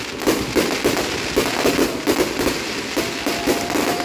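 Aerial fireworks bursting overhead in a fast, dense run of bangs and crackles, several a second.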